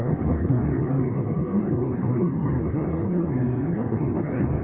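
Airliner cabin noise during the descent to landing: engines and rushing air heard from inside the cabin as a steady, unchanging low rumble.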